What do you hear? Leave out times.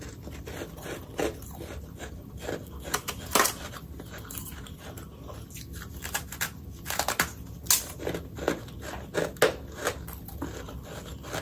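Someone biting and chewing hard freezer frost: a run of crisp, irregular crunches and crackles.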